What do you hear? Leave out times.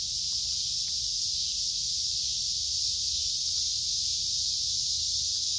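A chorus of cicadas singing: a steady, unbroken, high-pitched drone that neither rises nor falls.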